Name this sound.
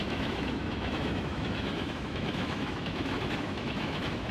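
freight train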